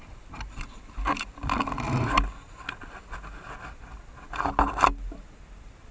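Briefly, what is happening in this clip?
Raccoons wading and dabbling in shallow water.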